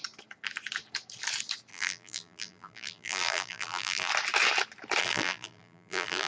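A 2010-11 Panini Zenith hockey card pack's wrapper being torn open and crumpled by hand: irregular crackles, loudest about three to five seconds in.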